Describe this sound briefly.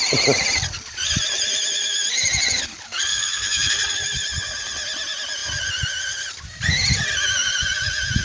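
Electric drill spinning a wooden dowel in a water trough to wind up algae slime: a high motor whine that wavers in pitch as the load changes, dipping briefly a couple of times.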